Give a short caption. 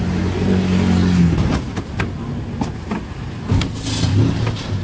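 Street traffic.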